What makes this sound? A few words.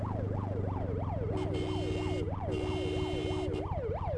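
siren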